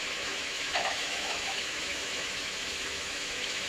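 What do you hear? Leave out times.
Steady sizzling of a brinjal and vegetable curry frying in an aluminium pot on a gas stove.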